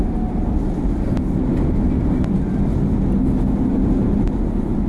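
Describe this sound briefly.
A CTA 2600-series rapid-transit car heard from inside while running at speed: a steady low rumble of wheels and running gear.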